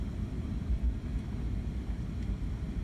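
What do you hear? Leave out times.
Boeing 757-200 cabin noise while taxiing: a steady low rumble from the engines and the airframe rolling along the taxiway, heard from a seat beside the wing.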